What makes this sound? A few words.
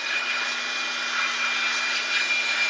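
blower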